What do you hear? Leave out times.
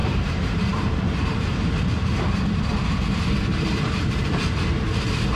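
Passenger train of the State Railway of Thailand rolling along, heard from inside a carriage.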